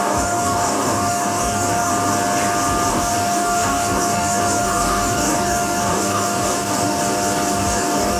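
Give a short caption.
Electric motor and hydraulic pump of a two-post car lift running steadily while it raises the car.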